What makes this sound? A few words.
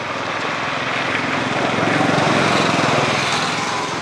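vehicle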